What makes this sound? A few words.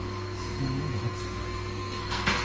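machine hum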